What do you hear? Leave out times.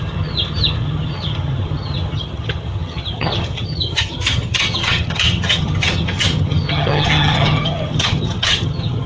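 Backyard chickens clucking.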